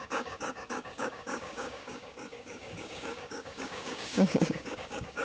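A dog panting fast with its mouth open, about four breaths a second; its owner takes it to be hot. A brief pitched vocal sound comes about four and a half seconds in.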